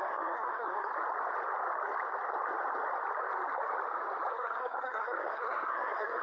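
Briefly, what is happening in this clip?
Shallow river water rushing steadily over and around a concrete sill.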